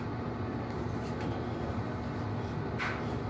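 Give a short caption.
Steady low background hum.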